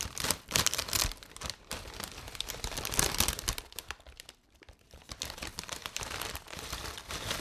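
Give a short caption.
Crinkling of a plastic potato-chip bag being handled and tipped, with chips sliding and rattling out of it into a hand.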